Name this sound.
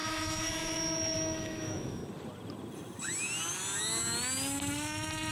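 RC model motor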